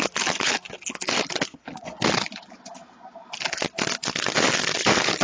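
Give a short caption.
Foil trading-card pack wrapper crackling as it is torn open and handled.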